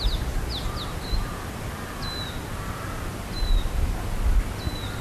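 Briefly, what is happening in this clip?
Wild birds calling in bushland. A bird gives three loud, wavering calls.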